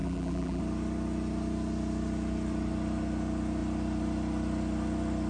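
Small petrol engine, most likely a portable generator, running steadily at a constant speed with an even hum.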